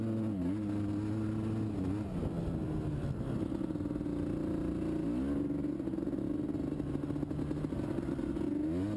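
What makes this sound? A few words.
ATV engine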